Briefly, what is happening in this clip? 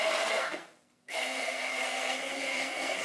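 Hand-held stick blender whizzing cherry tomatoes into garlic aioli in a jug.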